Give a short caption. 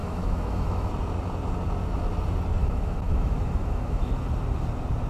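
Motor scooter engine running as it is ridden through city traffic, its pitch rising and falling with the throttle, under wind buffeting the microphone.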